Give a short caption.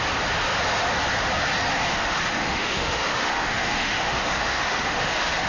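Firefly Alpha rocket stage firing its engines in a static hotfire acceptance test: loud, steady rocket exhaust noise without a break.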